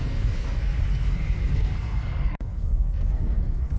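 Low, steady rumble of a car driving over a rough, potholed road, heard from inside the cabin. About two-thirds of the way through the sound drops out for an instant, then the rumble resumes.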